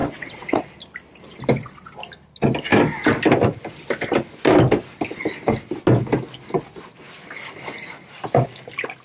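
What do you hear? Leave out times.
Water sloshing, splashing and dripping in a plastic tub as plastic case panels are scrubbed with a cloth in hot soapy water. The sounds come irregularly.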